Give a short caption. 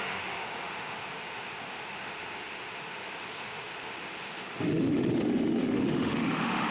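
Thunderstorm: a steady hiss of rain.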